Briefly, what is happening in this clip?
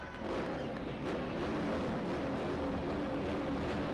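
Parade vehicles passing close by.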